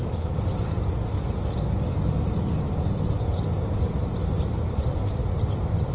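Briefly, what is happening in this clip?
A bicycle riding across the level crossing, faint over a steady low rumble of outdoor background noise.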